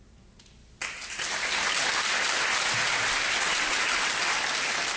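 Audience applause breaking out suddenly about a second in after a near-silent pause, swelling quickly and then holding steady.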